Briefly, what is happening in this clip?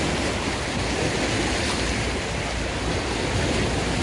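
Choppy sea waves washing and breaking against rocks, a steady rushing surf with a low rumble, with wind buffeting the microphone.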